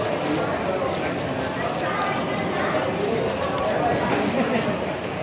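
Hand-held plastic fish scaler scraping the scales off a large whole fish on a wooden chopping block, in quick repeated strokes, with voices in the background.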